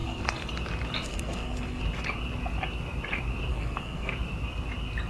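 A person chewing a mouthful of shoyu ramen, soft irregular wet clicks and smacks. A faint steady high-pitched whine runs underneath.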